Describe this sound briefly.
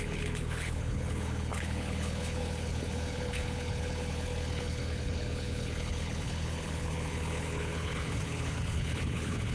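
Toyota Auris 1.4 four-cylinder diesel engine idling steadily just after a cold start at −16 °C.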